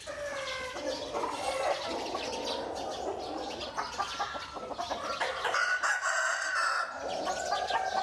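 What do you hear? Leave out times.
Several roosters crowing one after another and over one another, with clucking between the crows.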